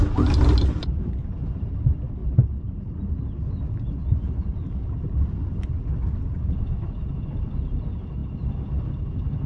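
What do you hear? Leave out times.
Sailboat's inboard engine running steadily under way, a low drone.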